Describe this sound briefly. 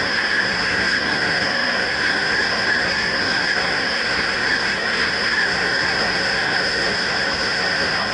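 Steady wind rush and road noise on a helmet-mounted action camera on a motorcycle cruising at constant speed, a loud even hiss with no rise or fall in pitch.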